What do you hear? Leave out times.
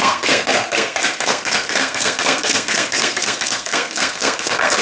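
A tarot deck being shuffled by hand.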